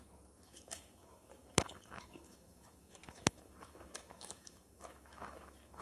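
Close-miked chewing of a mouthful of food eaten by hand, with soft wet mouth sounds and two sharp crunches, about one and a half and three seconds in.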